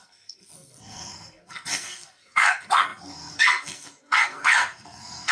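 French bulldog barking in short, sharp barks, about seven of them from about one and a half seconds in, some in quick pairs. It is pestering barking at another dog to provoke it.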